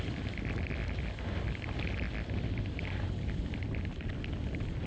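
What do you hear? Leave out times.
Skis running fast over packed, chopped-up snow: a continuous scraping hiss full of small crackles, with wind rumbling on the camera microphone.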